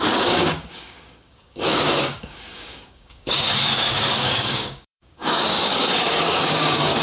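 Breath blown hard into rubber balloons to inflate them: four breathy blows, two short ones and then two long ones of about one and a half to two seconds each.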